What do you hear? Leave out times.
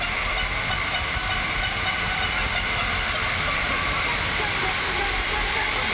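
Racing outboard motor on a ski race boat running at speed, heard from on board together with the rush of wind and spray as one steady, loud, hissing noise.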